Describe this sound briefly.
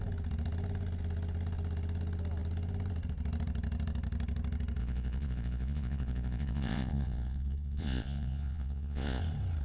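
Aprilia Shiver 900's 90-degree V-twin engine idling.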